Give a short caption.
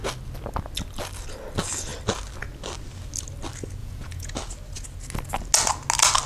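Close-miked crunching of a pani puri (golgappa), a hollow crisp fried shell filled with green spiced water, taken whole in one mouthful.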